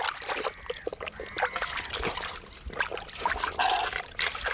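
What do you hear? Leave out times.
Water splashing and sloshing in a plastic basin as a large fish is rubbed clean by hand and lifted through the water.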